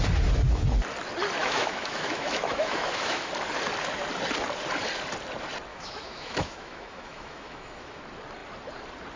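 A deep rumble that cuts off about half a second in, then splashing and rushing water as a person crawls on hands and knees through a shallow river. The water grows quieter, and one sharp click comes about two-thirds of the way through.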